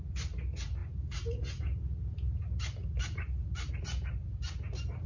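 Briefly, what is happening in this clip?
Finger-pump bottle of Dove Extra Hold hairspray sprayed over hair in quick short hisses, about a dozen of them, often two in quick succession.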